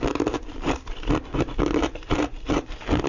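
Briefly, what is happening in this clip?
Close-miked biting and crunching of frozen basil-seed ice pieces, a dense, rapid run of sharp cracks as the ice breaks and is chewed between the teeth.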